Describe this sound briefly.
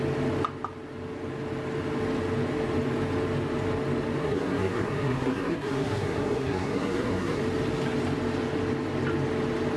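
Steady mechanical hum made of several constant tones.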